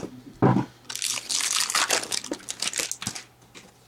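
Hockey card pack wrapper crinkling as hands handle it and the cards, for about two seconds. A single dull thump comes just before it, about half a second in.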